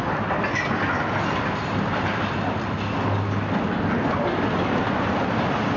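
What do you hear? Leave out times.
Heavy diesel excavator engines running steadily under working load, among them the Komatsu PC800-8 high-reach demolition excavator. Scattered cracks and crunches of concrete break and fall as the high-reach tool tears at the top of the building.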